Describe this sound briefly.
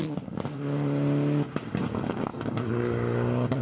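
Rally cars, a Citroën C4 WRC and a Porsche 911 among them, pass at full speed on a wet tarmac stage. Their engines rise in pitch and drop back in steps as they shift up through the gears, with hiss from the tyres on the wet asphalt.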